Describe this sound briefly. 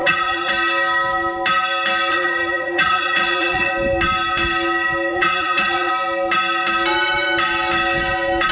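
Church bells hung on wooden yokes being swung full circle by rope, each swing ringing out over the hum of the previous strokes.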